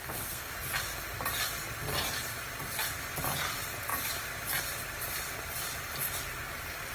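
Split mung dal being toasted in a non-stick frying pan and stirred with a metal spoon: a steady dry rustling hiss, with the spoon scraping or tapping the pan about once a second.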